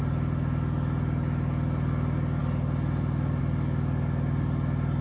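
Semi truck's diesel engine idling, a steady low rumble heard inside the cab.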